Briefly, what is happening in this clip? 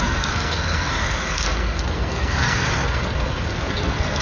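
Light metallic jingling with a few sharp clinks.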